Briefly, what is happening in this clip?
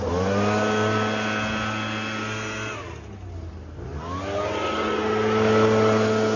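Petrol backpack leaf blower engine revved up and down with the throttle.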